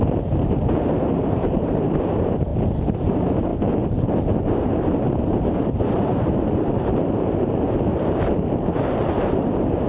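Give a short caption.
Wind buffeting the camera's microphone: a loud, steady, low rumble with no break.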